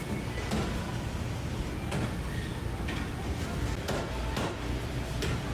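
A butcher's cleaver chopping through whole fish on a cutting board: about five heavy, sharp chops at uneven intervals.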